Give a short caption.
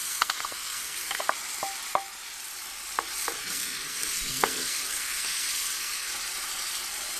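Chicken and coconut-milk sauce sizzling in a cast iron skillet, a steady hiss.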